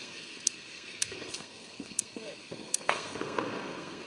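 Firecrackers popping: a string of sharp, faint cracks, roughly one every half second.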